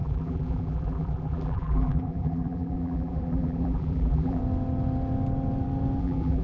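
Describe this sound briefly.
BMW Z4 3.0i's M54 straight-six heard from inside the cabin under hard acceleration on track, its pitch climbing through the revs.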